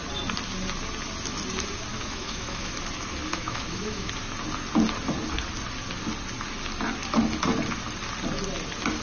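Chopped onion and curry leaves frying in hot oil in a kadai on low heat, a steady sizzle with scattered crackles, as a tempering (tadka) being stirred with a steel spoon.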